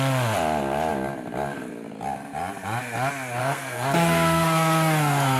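Two-stroke chainsaw cutting through a fallen tree trunk. The engine runs at a steady high pitch, sags and wavers for a few seconds as it works in the cut, then steadies high again about four seconds in.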